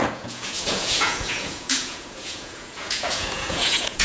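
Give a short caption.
Small side cutters snipping a thin plastic strip.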